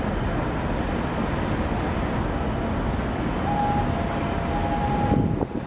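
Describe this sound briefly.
Steady rushing noise of wind on the microphone, over the low rumble of a container ship and its tug under way in the harbour.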